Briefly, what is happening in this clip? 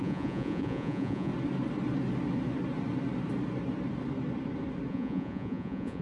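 EnviroKlenz air purifier's fan running: a steady rush of air with a low motor hum, stepped down through its speed settings with the control knob.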